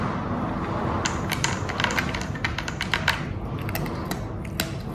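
Irregular run of small sharp clicks and taps from a cat working at a plastic treat-puzzle board, starting about a second in and dying away near the end.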